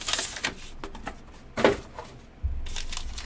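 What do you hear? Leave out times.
Cardboard and hard plastic trading-card cases being handled on a tabletop: irregular rustling, scraping and sharp clicks.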